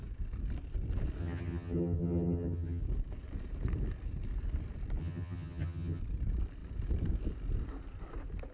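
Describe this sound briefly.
Cross-country mountain bike riding fast down a rough dirt trail: a steady low rumble of tyres on the ground, with the bike rattling over bumps and wind buffeting the microphone.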